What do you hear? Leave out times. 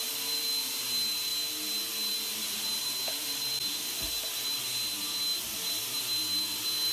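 Bagless upright vacuum cleaner running on a shag rug, a steady motor whine over a low hum that wavers as it is worked back and forth.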